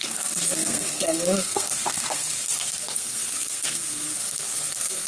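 Sliced onions sizzling in hot oil in a clay pot, a steady frying hiss with a few light clicks.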